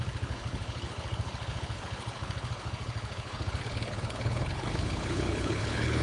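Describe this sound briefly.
A steady rush of surf.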